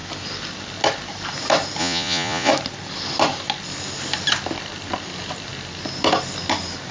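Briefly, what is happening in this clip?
Small screwdriver working the tiny screws of a laptop's aluminium bottom panel: scattered faint metal clicks and ticks, bunched in small groups with quiet gaps between.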